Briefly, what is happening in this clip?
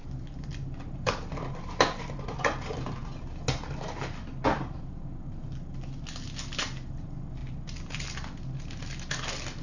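A cardboard trading-card hobby box being opened by hand: scattered taps, crinkles and short tearing rustles of paper and plastic wrapping as packs are taken out, over a faint steady low hum.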